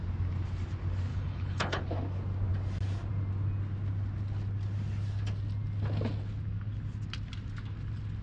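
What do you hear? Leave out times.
Groceries being set into a pickup truck's bed from a shopping cart.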